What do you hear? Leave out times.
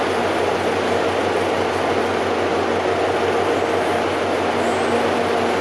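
Steady mechanical drone of a passing container ship's engines and machinery: an even rumbling noise with a low hum and a few steady tones, unchanging throughout.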